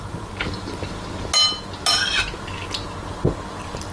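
Metal spoon clinking against a ceramic bowl while scooping food: two sharp, ringing clinks about half a second apart, near the middle, with a few faint taps around them.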